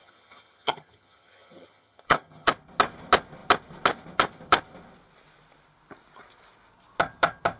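A mallet knocking a steel hydraulic piston onto its cylinder rod, a tight fit that needs help to go on. One blow, then a run of about eight blows at roughly three a second, then a quicker run of about four near the end.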